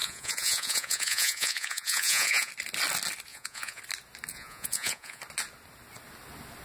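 Trading-card pack wrapper crinkling as it is torn open by hand and the cards are pulled out, a run of sharp crackles that stops a little over five seconds in.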